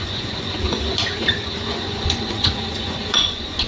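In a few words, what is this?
spoon and bowl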